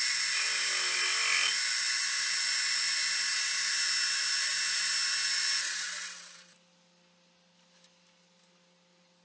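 Small metal lathe running with a steel rod spinning in its three-jaw chuck: a steady high whine, with a brief change in the sound about half a second in. The motor is switched off about five and a half seconds in, and the spindle runs down to a stop within a second.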